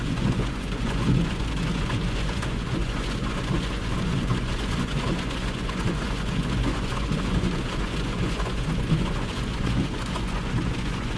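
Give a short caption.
Heavy rain pouring steadily during a flash flood, with a constant low rumble underneath.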